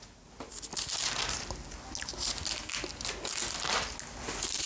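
Thin Bible pages being leafed through: soft rustling and crinkling paper, with a few sharper page crackles, the loudest near the end.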